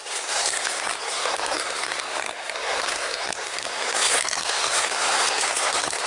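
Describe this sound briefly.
Wood fire crackling and popping inside a stainless steel box stove, a dense, irregular run of small pops from burning kindling.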